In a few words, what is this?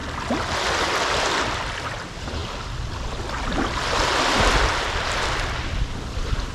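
sea waves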